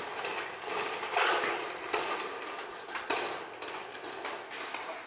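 Corrugated sheet-metal roof panel flexing and rattling as it is pushed up onto a steel carport frame, with a loud clatter about one and a half seconds in and a couple of sharp metal knocks later.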